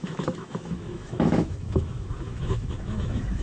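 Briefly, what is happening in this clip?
A hooked lookdown (moonfish) knocking and flapping against a fibreglass boat as it is swung aboard. Scattered light knocks.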